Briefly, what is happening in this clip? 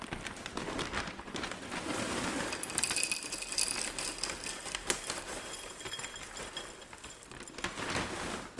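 Plastic cereal bag crinkling and rustling as it is opened and handled, and dry Oreo O's cereal rattling into a ceramic bowl as it is poured.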